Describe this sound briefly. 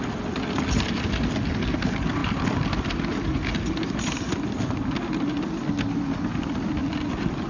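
Toy Lego train running on plastic Lego track: a steady electric motor whine that wavers slightly in pitch, over wheels rattling along the track, with a few sharp clicks.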